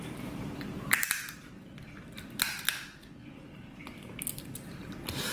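Snow crab shell being cracked apart by hand: two sharp cracks about a second and a half apart, then a few small clicks and crackling as the shell is pulled open.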